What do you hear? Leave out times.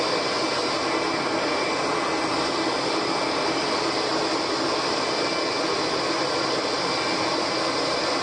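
Kirby Diamond Edition upright vacuum running on high speed with its brush roll spinning: a loud, steady motor whine over rushing exhaust air blowing out of the fill tube.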